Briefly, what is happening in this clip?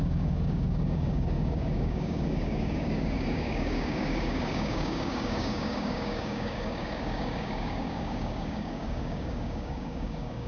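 Chiltern Railways Class 165 diesel multiple unit pulling into the platform and standing with its underfloor diesel engines running.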